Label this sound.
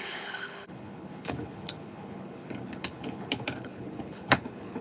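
scroll saw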